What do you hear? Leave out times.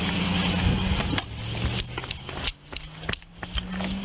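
Rubbing and handling noise on a police body camera as the officer walks, over a low engine hum.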